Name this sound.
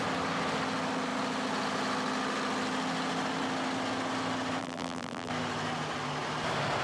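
semi truck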